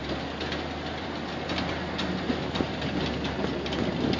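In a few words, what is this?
swamp buggy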